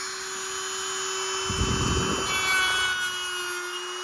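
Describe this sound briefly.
Handheld rotary tool with a small cut-off wheel running and cutting into a steel knife blade: a steady high whine with grinding hiss, its pitch sagging a little now and then.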